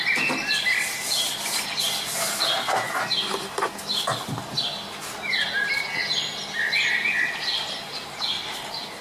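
Small birds chirping over and over in short repeated calls, with a few sharp clicks about two and a half to four and a half seconds in.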